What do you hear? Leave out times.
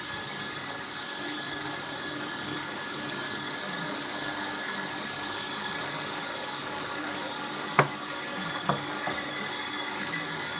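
Plastic parts of a vertical slow juicer click and knock as they are fitted together.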